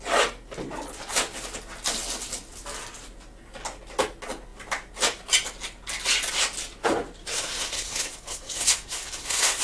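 A cardboard trading-card mini box being opened by hand and its cards slid out and handled. Rustling and scraping of cardboard and card stock with light clicks, in quick irregular bursts that are busiest in the second half.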